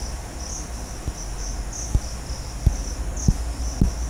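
Insects chirping: a steady, high, pulsing chirp repeating about twice a second over a low hum, with several soft knocks, the loudest about four seconds in.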